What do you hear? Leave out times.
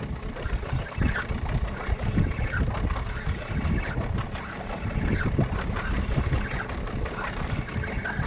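Wind buffeting the microphone in a steady low rumble, over which a spinning reel is cranked, its winding heard as faint, regular ticks.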